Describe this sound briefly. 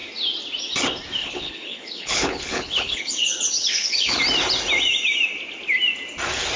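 Small birds chirping and twittering in quick repeated notes.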